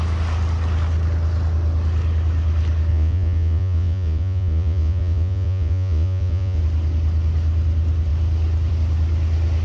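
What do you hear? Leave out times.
A boat's engine runs steadily with a deep, even drone.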